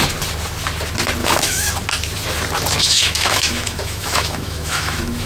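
Paper rustling as notebook pages are handled and turned, with a few light clicks and taps, over a faint steady low hum.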